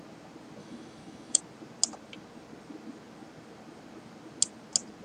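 Computer mouse clicking: two pairs of sharp clicks, about a second in and again near the end, against near silence.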